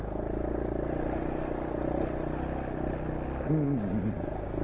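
Honda SL230's air-cooled single-cylinder four-stroke engine running steadily with the bike under way, breathing through an aftermarket muffler with its carburettor re-jetted to suit.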